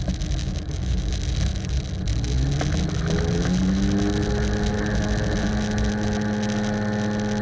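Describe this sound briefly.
Model airplane doing a touch-and-go. A low steady drone while it glides in.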